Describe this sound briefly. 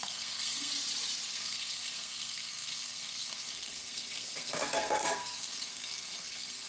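Breaded chicken frying in hot oil in a wok: a steady sizzle throughout. A few short clatters break in.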